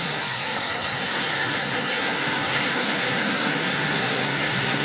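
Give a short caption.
2018 Camaro SS's 6.2-litre LT1 V8 running on a chassis dyno, breathing through long-tube headers, an X-pipe and the stock NPP exhaust.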